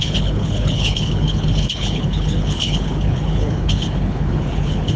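Small metal bells and dangling chains on a bull's decorated collar jingling and clinking irregularly as the animal moves its head and neck, over a steady low hum.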